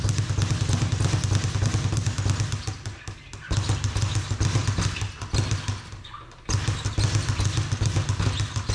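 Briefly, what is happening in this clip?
Speed bag punched in a rapid, continuous rhythm, the bag rattling against the rebound board.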